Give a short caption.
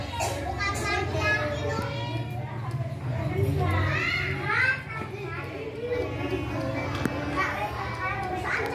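Young children's voices chattering and calling out, several at once, with no let-up.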